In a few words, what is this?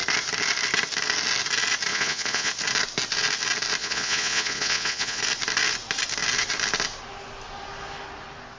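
welder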